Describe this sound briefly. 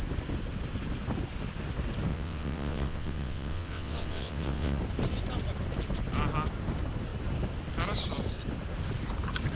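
Wind buffeting a camera microphone in flight under a tandem paraglider: a steady, heavy rush of airflow, strongest in the low range.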